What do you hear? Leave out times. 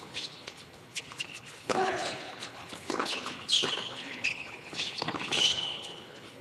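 A tennis point on a hard court.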